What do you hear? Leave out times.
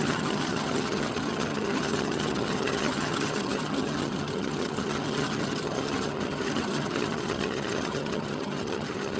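Rail motorcar (track speeder) engine running steadily as the car travels along the track, a constant engine drone over rolling noise.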